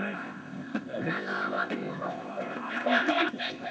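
Several men's voices calling and shouting, loudest a little after three seconds in.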